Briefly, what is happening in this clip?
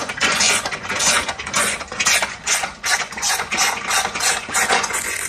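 Small steel hardware (bolt, washers, spring washer and nut) being handled and fitted on a steel bike-carrier channel.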